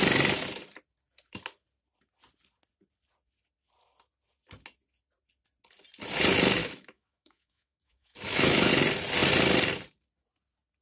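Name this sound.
sewing machine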